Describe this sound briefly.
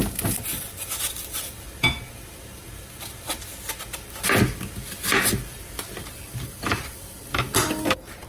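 Kitchen cooking sounds.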